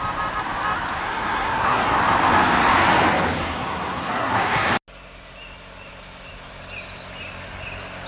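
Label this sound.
vehicle siren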